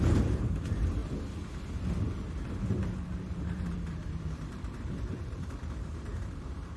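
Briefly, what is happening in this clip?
A London bus heard from inside while it drives: a steady low engine and road rumble.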